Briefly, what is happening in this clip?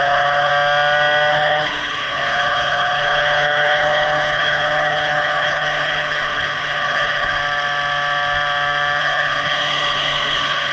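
Small two-stroke engine of a 52cc big-bore motorized scooter built from a Scooter X Dirt Dog, running under way.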